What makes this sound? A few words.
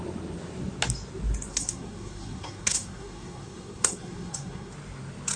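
knife cutting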